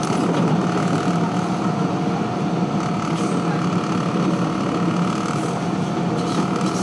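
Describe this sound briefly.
Subway train running along open track, heard from inside the lead car.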